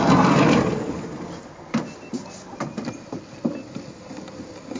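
A burst of rustling from a handheld camera being moved, then scattered light taps and knocks of footsteps, about one every third of a second at irregular spacing.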